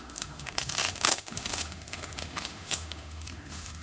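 Foil wrapper of a 2006 Bowman Chrome football card pack crinkling and tearing as it is pulled open by hand. Sharp crackles run through the first three seconds, then it quietens.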